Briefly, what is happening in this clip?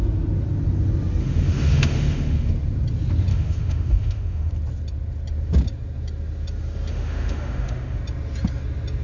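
Inside a moving car at low speed: steady low engine and road rumble.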